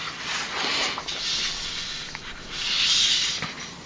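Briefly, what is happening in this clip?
A sheet of paper rustling and sliding on a cutting mat as hands turn it and fold it in half.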